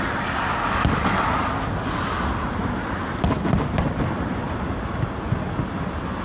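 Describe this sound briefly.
Aerial firework shells bursting with sharp bangs.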